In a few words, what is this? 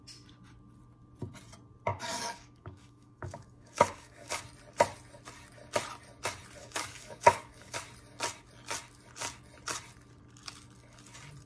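knife chopping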